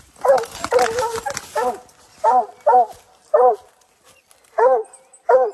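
Hunting dogs barking treed at a possum: a quick run of barks, then single barks every half second or so with a short lull near the middle. Leaves and brush crackle at the start.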